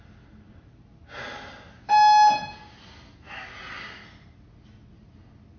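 Gym interval timer sounding one loud beep of about half a second, marking the start of a work interval. A heavy breath out comes just before the beep and another about a second after it.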